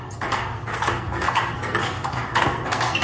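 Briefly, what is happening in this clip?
Table tennis ball clicking back and forth between the bats and the table during a rally, in quick, uneven strokes.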